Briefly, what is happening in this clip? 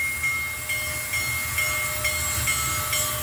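HO-scale model Union Pacific Challenger steam locomotive running along the layout track: a steady low rumble that grows gradually louder, with faint steady high tones over it.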